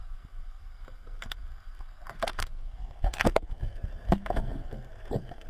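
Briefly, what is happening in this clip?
Pool water heard through a handheld camera partly under water: a muffled low rumble of moving water with a steady hum, broken by scattered knocks and bumps as the camera is handled.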